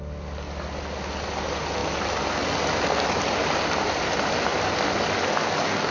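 Hot lambic wort gushing in a thick stream into a shallow open coolship, a steady splashing pour of liquid.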